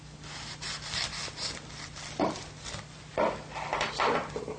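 Kitchen knife slicing through a nori-wrapped sushi roll on a wooden board. Soft scraping strokes as the blade works through the seaweed, then two sharp knocks about a second apart near the middle as the blade meets the board.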